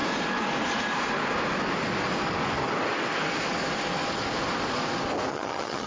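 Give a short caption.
Boeing 777-200ER's twin jet engines at takeoff thrust as the airliner lifts off and climbs away: a loud, steady rush of jet noise with a thin whine that sinks slightly in pitch.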